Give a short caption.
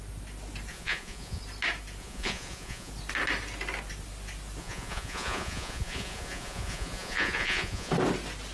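Scattered light clicks and knocks of plastic game pieces and a die on a Mensch ärgere Dich nicht board.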